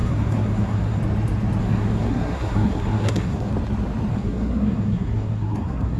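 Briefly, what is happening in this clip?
Volkswagen Kombi van under way on the road: a loud, steady engine drone over road noise.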